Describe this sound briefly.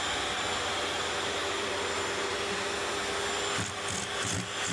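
Vacuum cleaner running with a cat's mouth at the hose nozzle.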